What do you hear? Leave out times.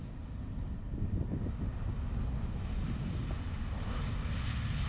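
Embraer E190 jet airliner's two turbofan engines as it touches down and rolls out along the runway.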